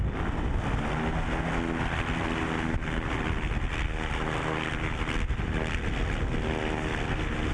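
An engine running steadily under heavy wind noise on the microphone; its pitched engine note comes through about half a second in.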